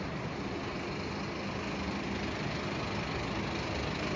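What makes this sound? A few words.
bus engine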